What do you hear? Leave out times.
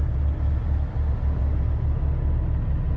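Idling semi-truck diesel engines, a steady low drone.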